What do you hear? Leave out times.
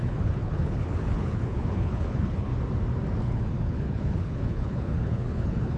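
Steady wind-and-water noise with wind buffeting the microphone, heaviest in the low rumble.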